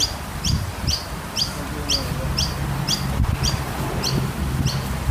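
A bird repeating one short, high, falling chirp about twice a second at a very even pace. Low rumbling and soft thumps sit underneath.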